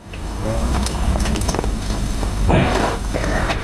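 Handling noise while an inflator hose is swapped over on a tyre valve: rustling, with a cluster of small clicks about a second in, after a cough at the start.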